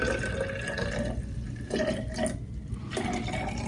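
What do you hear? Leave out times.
Water poured into a tall plastic graduated cylinder.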